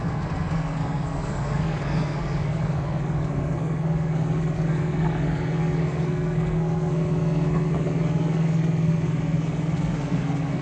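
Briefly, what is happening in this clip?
A car cruising at highway speed, heard from inside its cabin: a steady low engine drone over road and tyre noise.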